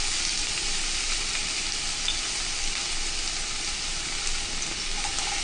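Bacon sizzling: a steady high hiss of cooking fat with scattered small pops and crackles.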